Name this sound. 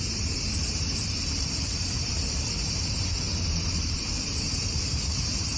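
cicadas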